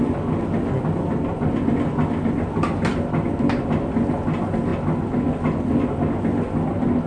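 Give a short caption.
Electric dough mixer running steadily, its paddle churning minced chicken and seasonings into dimsum filling, with a rattling mechanical drone. A few sharp clicks stand out over it.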